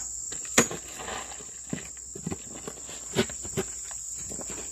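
Steady high insect drone, with a sharp knock about a second in and a couple of fainter knocks later on.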